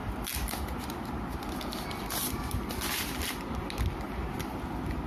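Thin plastic phone sleeve rustling and crinkling as a new smartphone is slid out of it by hand, in a few short rustles about half a second in and again around the middle, with small handling clicks later.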